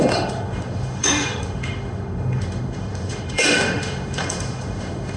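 A few scattered clinks of tableware, a utensil knocking against a dish, the loudest about three and a half seconds in with a short ring. A steady low hum runs underneath.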